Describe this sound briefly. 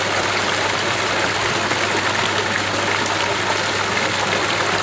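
Steady rush of spring water pouring from an inlet into a small swimming pool, the water in the pool churning.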